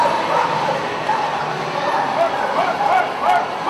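Pit bull yipping and whining in short high calls, several a second, over a background of voices.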